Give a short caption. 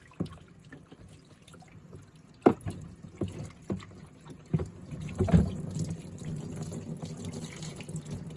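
Water running from a utility sink tap and splashing over a shop vac's plastic filter cage as it is rinsed out.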